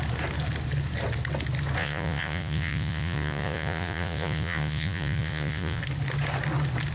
Muck, Small Isles, Scotland - Above, Submerged and Within Muck Bay (aerial & hydrophone)
3-channel recording with a Sound Devices MixPre-3, a mono Aquarian Audio h2a hydrophone and a stereo pair of DPA 4060s
UK, 3 July